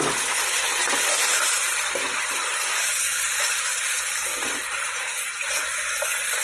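Goat-meat (mutton) pieces sizzling as they brown in oil in a nonstick wok, with a metal spoon scraping and stirring them. There is a loud scrape right at the start and lighter scrapes after it.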